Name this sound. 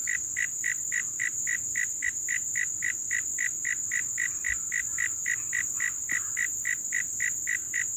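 frog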